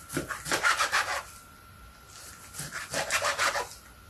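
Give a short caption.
Chef's knife slicing through raw squid and striking a plastic cutting board.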